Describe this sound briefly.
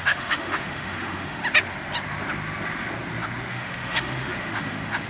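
A flock of pigeons and gulls crowding round thrown bread at a pond, giving short sharp calls with flapping wings.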